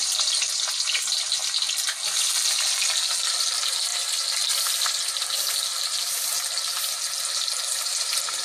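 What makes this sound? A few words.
frying onions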